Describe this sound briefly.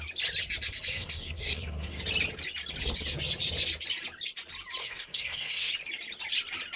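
A flock of budgerigars chirping and chattering without a break.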